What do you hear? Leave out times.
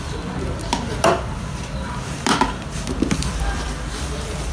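Handling noise from a small wooden box being picked up and turned over in the hands: a handful of short, sharp knocks and taps.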